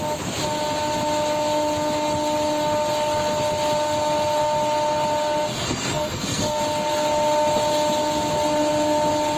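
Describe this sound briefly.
Moving passenger train heard from inside a carriage: steady rumble and clatter of the wheels on the rails.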